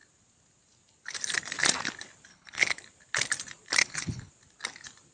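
Close crunchy rustling from handling near the microphone, in a run of irregular bursts that begins about a second in, after a near-silent start.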